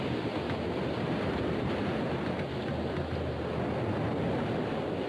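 Sea waves washing in a steady rush of surf.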